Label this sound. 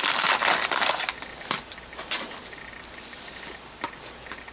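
card pack wrapper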